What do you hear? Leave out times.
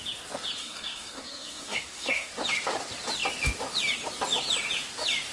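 Several separate dull thuds of a bamboo pole being jabbed down into soil to make post holes.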